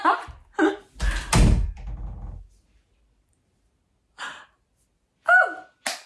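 A woman laughing and exclaiming excitedly in short bursts, with a loud dull thunk about one and a half seconds in and another burst of laughter near the end.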